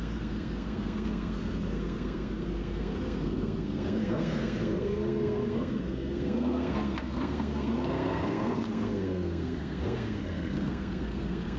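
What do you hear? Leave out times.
Kawasaki ZX-10R superbike's inline-four engine running, its revs rising and falling several times over a steady low rumble.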